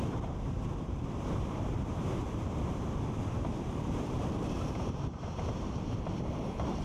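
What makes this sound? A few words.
longboard wheels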